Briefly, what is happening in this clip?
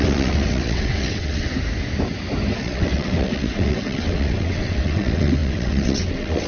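Freight train cars rolling past.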